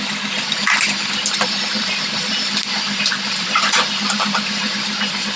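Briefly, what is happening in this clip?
Meat sizzling in its own juices in a metal wok.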